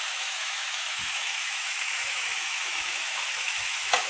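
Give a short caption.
Capsicum and paneer sizzling steadily in oil in a kadai on a gas burner as they cook uncovered.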